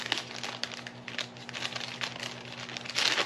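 Paper packaging rustling and crinkling as a small paper gift bag is handled and opened, with a louder burst of crinkling near the end.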